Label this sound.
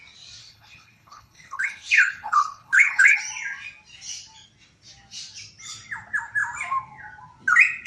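bulbul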